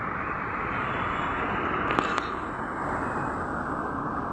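Steady outdoor background noise, a dense rushing hiss with no clear tone, broken by two sharp clicks a couple of seconds in.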